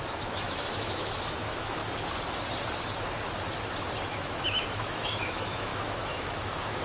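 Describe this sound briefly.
Steady low rush of a fast, high river flowing.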